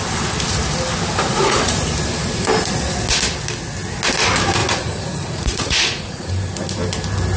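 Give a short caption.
Sabudana papad frying in hot oil in a metal kadhai: a steady sizzle.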